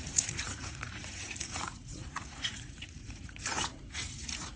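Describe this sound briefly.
Gel-bead stress balls, stretchy balls filled with water beads, being squeezed and kneaded by hand: irregular soft squeezing and rubbing noises from the rubbery skin.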